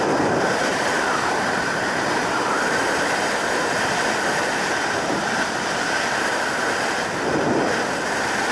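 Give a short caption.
Steady wind rush over the microphone of a 2003 Yamaha YZF600R Thundercat sport bike riding at motorway speed.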